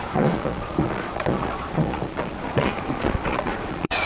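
A few short knocks and clicks of handling noise in a small room, about four spread over the few seconds.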